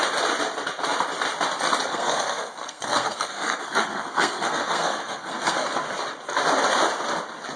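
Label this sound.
plastic bag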